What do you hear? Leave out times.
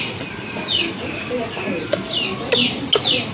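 Birds chirping steadily in the background. A few louder short rising-and-falling calls stand out.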